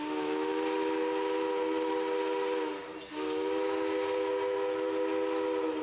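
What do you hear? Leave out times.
A 4-6-0 steam locomotive's whistle blowing, several notes sounding together as a chord over a hiss of steam.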